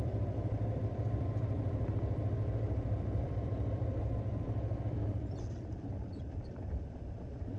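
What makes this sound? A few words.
truck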